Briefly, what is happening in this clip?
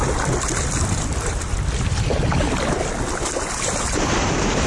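Wind on the microphone and water washing around a canoe's hull on flat water.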